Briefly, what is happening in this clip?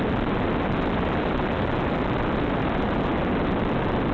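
Steady, loud rushing noise of wind on the onboard microphone of a Nano Goblin FPV flying wing in fast, windy flight.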